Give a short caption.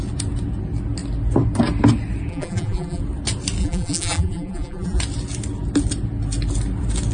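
A chef's knife peeling the papery skins off garlic cloves and shallots over a plastic cutting board: scattered light clicks, snips and small taps at an irregular pace.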